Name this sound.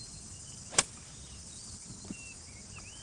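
golf shot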